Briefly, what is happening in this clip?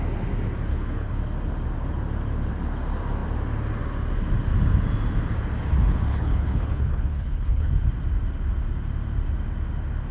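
Heavy truck's diesel engine idling with a steady low rumble.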